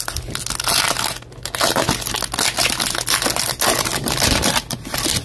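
Foil wrapper of a 2021 Topps Series 1 baseball card pack being torn open and crinkled by hand: a quick run of crackles and rustles.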